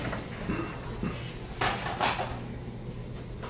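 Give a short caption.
Knocks and shuffling as a man sits down in a wooden chair at a table with papers.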